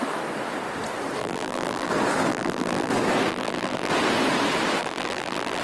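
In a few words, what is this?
ocean waves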